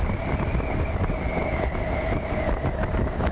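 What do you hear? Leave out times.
Honda motorcycle engine running while riding, with wind rumble on the microphone.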